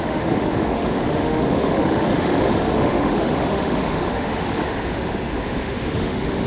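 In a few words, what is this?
ocean surf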